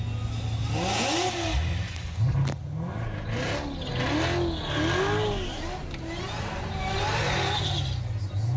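Supercharged 6.2-litre V8 Corvette engine heard from inside the cabin, idling low and revved up and down in a series of short throttle blips, the pitch rising and falling with each one.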